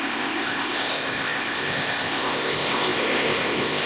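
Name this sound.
machine noise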